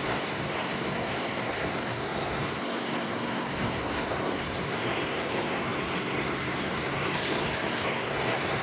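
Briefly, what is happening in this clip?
Tractor-driven maize thresher running: a loud, steady rushing din with a strong high hiss as corn cobs are fed through it.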